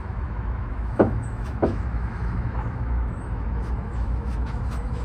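Steady low background rumble, broken about a second in by two brief sharp sounds roughly two-thirds of a second apart.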